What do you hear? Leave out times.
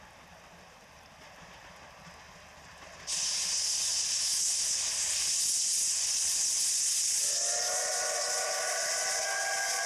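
Steam locomotive C12 66, a JNR Class C12 tank engine, drawing closer: faint rain noise that slowly grows louder.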